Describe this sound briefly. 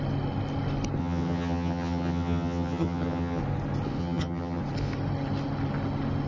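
Electric commuter train (elektrichka) standing at the terminus platform, its machinery giving a steady hum with a few sharp clicks.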